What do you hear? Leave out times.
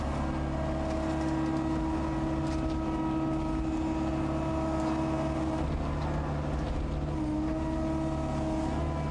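Hitachi hydraulic excavator's diesel engine running steadily, heard from inside the cab while it digs mud, its note dipping briefly a few times as the hydraulics take load.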